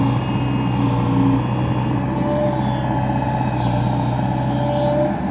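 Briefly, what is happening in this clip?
Diesel engine of a JCB 140 tracked excavator running steadily under working load while digging and loading a dump truck.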